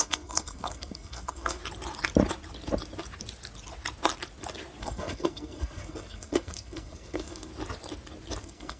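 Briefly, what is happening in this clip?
Close-miked chewing and mouth sounds of a person eating rice, curried egg and petai beans by hand, with frequent small crunches, wet smacks and clicks.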